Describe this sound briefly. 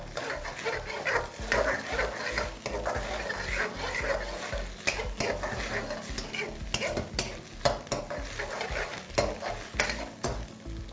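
Eggs sizzling in hot oil in a black wok while a silicone spatula stirs and breaks them up into scrambled eggs.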